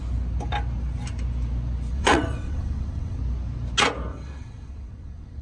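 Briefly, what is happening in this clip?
Hammer blows on a new truck control arm, driving it into its frame mount: about six sharp metal strikes at uneven intervals, the three hardest ringing briefly.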